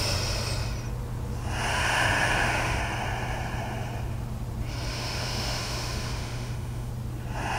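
A person breathing slowly and audibly through the throat, ujjayi breath as used in Ashtanga yoga: long, even, hissing inhales and exhales of two to three seconds each, with short pauses between them.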